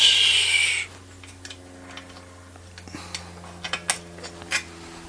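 Small steel linkage parts of a toy sewing machine clicking against each other and the metal casting as a crank link is hooked on by hand. A brief scrape near the start, then scattered light clicks.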